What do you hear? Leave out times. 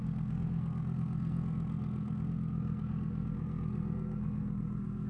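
Twin-turbocharged Lamborghini Huracán V10 idling steadily, heard close to its exhaust.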